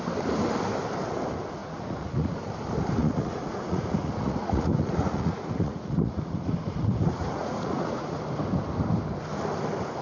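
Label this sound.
waves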